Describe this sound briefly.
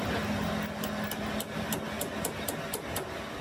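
A machine running steadily.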